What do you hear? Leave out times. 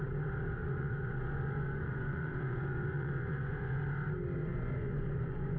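Ford Crown Victoria dirt-track race car's V8 engine running hard at racing speed, heard from inside the cockpit, loud and steady.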